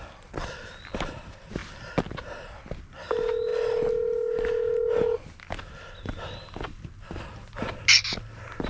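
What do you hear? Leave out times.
Telephone ringback tone from a smartphone on speaker.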